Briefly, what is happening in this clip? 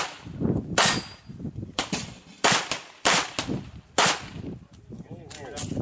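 Handgun shots fired in quick strings, many in close pairs, with short pauses between strings.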